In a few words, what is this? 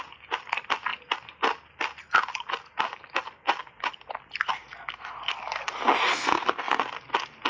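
ice chewing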